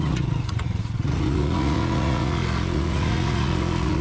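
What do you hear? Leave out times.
Honda CG125's single-cylinder four-stroke engine running while the bike is ridden. The revs rise and fall and the note dips briefly several times.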